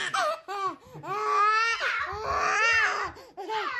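Baby squealing and laughing in excitement: several high-pitched drawn-out squeals, the longest lasting over a second near the middle.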